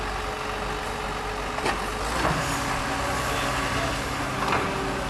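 ED78 electric multiple unit approaching the station, a steady low hum with a few sharp clicks, about one and a half, two and four and a half seconds in.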